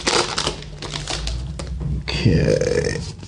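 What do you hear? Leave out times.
A Magic: The Gathering booster pack's foil wrapper being torn open and crinkled.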